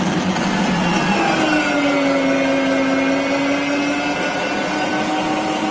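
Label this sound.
meat grinder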